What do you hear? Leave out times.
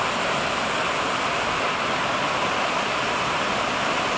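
Fast mountain stream rushing over rocks: a steady, unbroken rush of water.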